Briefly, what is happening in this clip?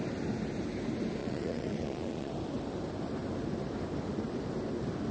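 Small waterfall of stream water pouring from a concrete outlet into a shallow pool: a steady rush of falling and churning water.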